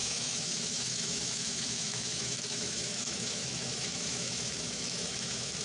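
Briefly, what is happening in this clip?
Chopped tomatoes and onions sizzling steadily in oil in a non-stick frying pan.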